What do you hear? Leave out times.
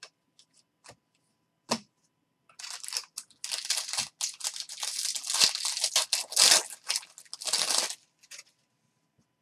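A stack of baseball trading cards being thumbed and flicked through by hand.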